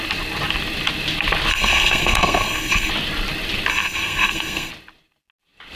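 Handling noise as a camera is moved and set in place: scattered light clicks and knocks, with one sharper knock a little past one and a half seconds in. Near the end the sound cuts to dead silence at an edit.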